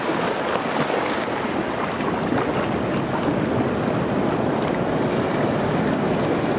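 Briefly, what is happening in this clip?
Recorded ocean surf playing through loudspeakers built into a sculpture: a steady wash of wave noise.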